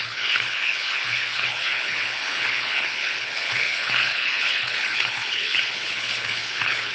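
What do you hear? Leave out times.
An N-gauge model train running on its track close to the microphone: a steady hiss of small wheels and gearing on the rails over a low motor hum, with irregular clicks and rattles.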